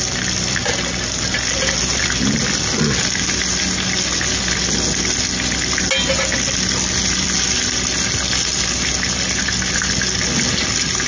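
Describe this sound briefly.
Noodles cooking in a small pot on a camp stove: a steady sizzling hiss.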